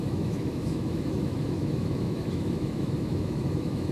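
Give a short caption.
Steady cabin noise of a jet airliner descending on approach to land: engine and airflow noise heard from a window seat, an even low rumble that holds at the same level throughout.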